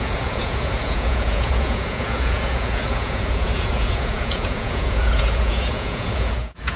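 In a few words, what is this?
bird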